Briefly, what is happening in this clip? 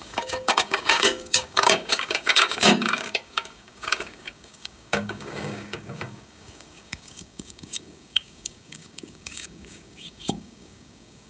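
Small hard plastic objects being handled: scattered clicks and clacks.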